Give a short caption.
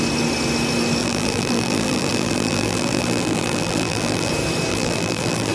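Milling spindle of a flatbed CNC cutting machine running steadily as it cuts an acrylic sheet, a high steady whine over a constant rush of air from the machine's suction.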